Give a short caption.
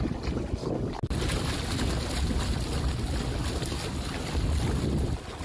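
Wind buffeting the microphone over the wash of open water, in uneven gusts.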